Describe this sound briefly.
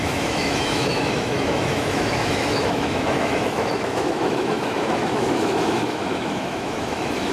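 Freight train of double-stacked container well cars and auto racks rolling past close by: a steady rumble of steel wheels on rail, with repeated clicks as the wheels cross rail joints and high, wavering wheel squeal.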